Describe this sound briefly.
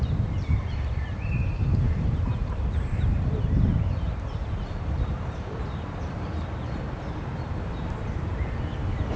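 Ducklings peeping.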